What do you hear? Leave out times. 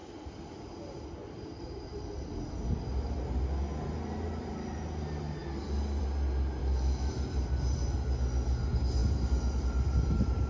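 Class 159 and 158 diesel multiple units pulling away.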